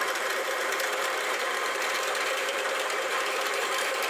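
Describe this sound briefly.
A few clicks and knocks as a wooden board is set in a machine vise.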